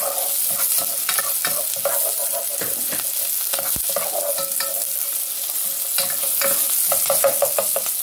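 Chopped red onion sizzling in a little hot olive oil in a non-stick saucepan, with a plastic spoon stirring and scraping against the pan. The stirring ticks come thickest and loudest near the end.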